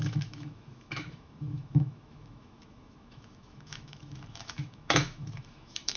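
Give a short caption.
Foil Pokémon card booster packs crinkling as one is pulled from the box and handled.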